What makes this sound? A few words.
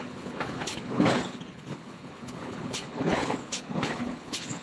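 forging hammer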